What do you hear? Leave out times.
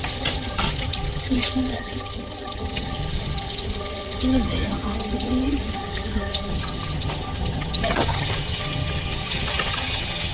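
Onions and garlic sizzling in hot oil in a wok while they are stirred, with frequent clicks and scrapes against the metal.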